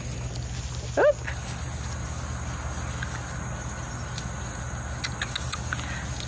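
A dog gives one short, high whine that falls in pitch, about half a second in, over a steady low background hum. A few faint ticks follow midway.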